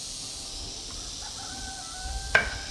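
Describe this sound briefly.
Machete chopping at a bamboo pole.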